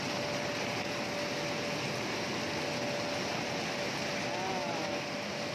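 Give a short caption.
Steady din of an automated cashew-processing line running, its sorting screens and conveyors going continuously.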